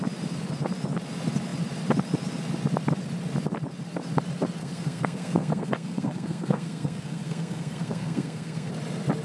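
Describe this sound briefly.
Harley-Davidson touring motorcycle's V-twin engine running steadily at cruising speed, heard from the rider's seat, with scattered clicks on the microphone.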